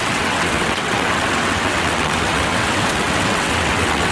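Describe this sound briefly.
Steady loud sizzling hiss of food frying in a large pilaf pot, with a few faint ticks.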